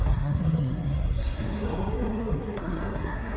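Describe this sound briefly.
Indoor basketball game: sneakers squeaking again and again on the court floor and the ball bouncing, with players' voices.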